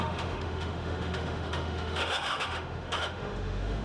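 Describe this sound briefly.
Komatsu HB215LC hybrid excavator running steadily, with a hydraulic whine that comes and goes as the boom works the TMK MultiGrab M grapple. Clusters of sharp knocks and scrapes of steel grab and boulders.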